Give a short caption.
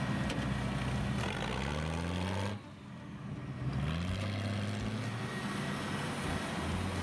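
Six-cylinder diesel engine of an International Harvester 1046 tractor running under way, its pitch rising and falling again and again as the revs change.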